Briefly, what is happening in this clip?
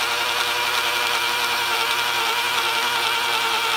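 Corded electric drill run in reverse, turning a Ford big-block 521 stroker's oil pump through a priming shaft down the distributor hole.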